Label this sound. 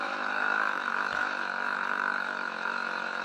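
motorcycle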